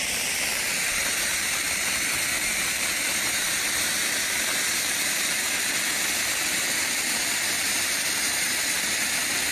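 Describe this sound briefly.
A 12-inch cone fountain firework spraying sparks with a steady hiss.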